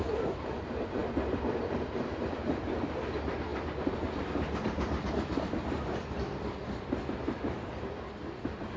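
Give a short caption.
Freight train cars (tank cars and covered hoppers) rolling past, their steel wheels making a steady rumble on the rails with frequent clicking clacks.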